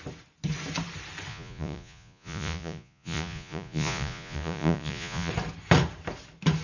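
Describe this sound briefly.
A spoon stirs and tosses spice-coated raw chicken wings in a plastic bowl, making irregular knocks and scrapes against the bowl and wet squelches of the meat.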